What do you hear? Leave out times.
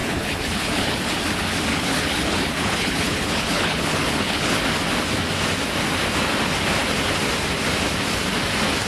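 Floodwater pouring over a dam's spillway crest: a steady, loud rush of falling water.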